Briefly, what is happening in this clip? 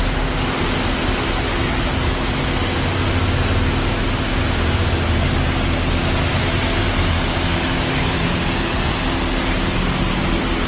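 Car engine idling as the car creeps forward at walking pace: a steady low hum with the even noise of surrounding traffic.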